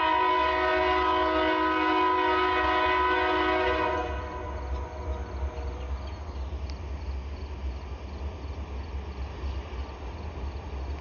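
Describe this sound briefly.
Diesel freight locomotive's multi-chime air horn sounding long, short, long: the closing part of the long-long-short-long grade-crossing signal. A low diesel engine rumble grows beneath it as the train approaches.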